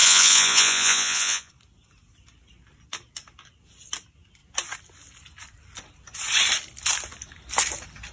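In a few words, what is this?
power tool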